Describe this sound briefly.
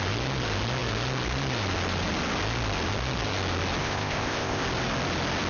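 Radio-controlled model biplane in flight heard from its onboard camera.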